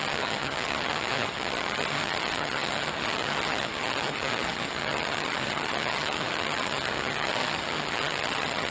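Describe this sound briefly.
Wind blasting the microphone and spray and water rushing past the hull of a high-performance powerboat running at speed: a loud, steady roar with no distinct engine note.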